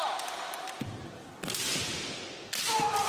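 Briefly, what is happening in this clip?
Kendo kiai: two fighters' long, overlapping held yells.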